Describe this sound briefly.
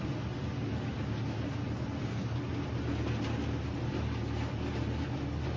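A motorboat's engine running steadily under way, a low drone mixed with the rush of the wake churning behind the stern.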